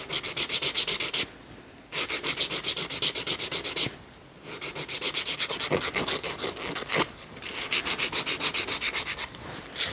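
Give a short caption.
Hand nail file rasping back and forth over a set acrylic nail extension to shape it.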